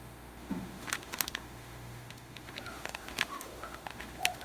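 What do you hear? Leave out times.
Plastic snack bag crinkling as it is handled.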